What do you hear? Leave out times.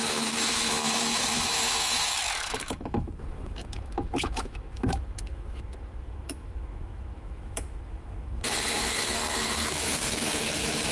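Cordless power screwdriver fitted with a T10 Torx bit driving the screws that hold a speaker housing in place.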